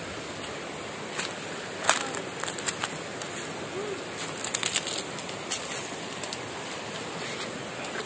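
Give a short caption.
Steady rush of a waterfall and stream.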